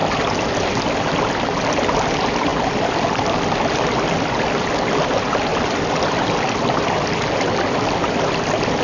建農里, Taitung City - Small streams
Small streams
Zoom H2n MS+XY
Taitung County, Taiwan